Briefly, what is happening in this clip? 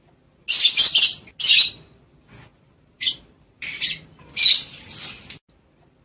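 Lovebirds calling with shrill, high chirps.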